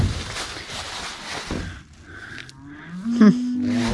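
Plastic shopping bags and garbage bags rustling as items are rummaged out of them. Near the end comes a loud, drawn-out low call that rises in pitch and then holds steady.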